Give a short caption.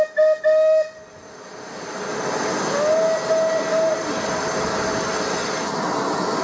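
Rebuilt Bulleid Battle of Britain class steam locomotive 34053 Sir Keith Park, heard close beside its smokebox: steady steam and running noise.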